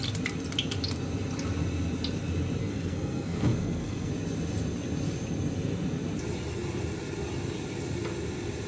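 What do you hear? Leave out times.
Samosas deep-frying in hot oil in a kadhai, a steady bubbling sizzle.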